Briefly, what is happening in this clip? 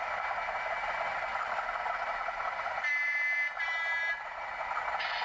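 Model railway train running, a steady mechanical hum.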